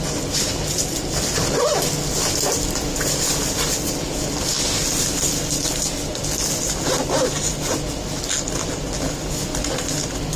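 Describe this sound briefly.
Nike backpack being handled: zippers on its compartments pulled open and shut, and the fabric rustling, in short scattered bursts.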